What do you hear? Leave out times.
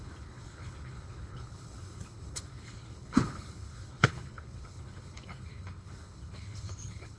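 Basketball bouncing on concrete during a one-on-one game, sharp single bounces at irregular intervals, with a faint voice or two in between.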